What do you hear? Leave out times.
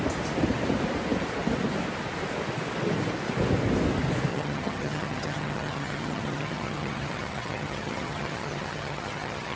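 Steady heavy rain with thunder rumbling in long, low rolls.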